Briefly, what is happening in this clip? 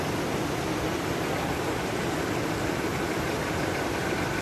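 Mountain stream rushing over boulders: a steady rush of white water that does not change.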